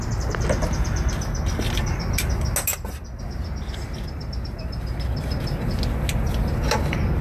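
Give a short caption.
A few sharp clicks and knocks of metal parts being handled as a crankshaft position sensor is refitted, over a low steady rumble. A bird's high, rapid trill runs through most of it.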